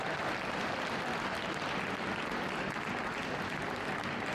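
Audience applauding, a dense patter of many hands clapping at once that slowly fades.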